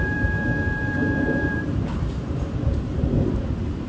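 Loud, uneven low rumble buffeting a phone's microphone, typical of wind outdoors. A thin, steady high tone sounds over it for the first two seconds, then stops.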